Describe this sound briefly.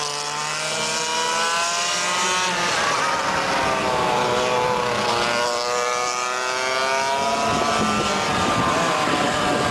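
Go-kart engines revving as the karts race around the track. Several engines overlap, their pitch repeatedly rising and falling.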